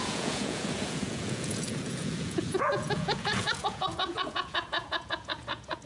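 An inflatable snow tube sliding over snow gives a steady hiss. About two and a half seconds in, a dog starts barking rapidly and excitedly, about five short barks a second.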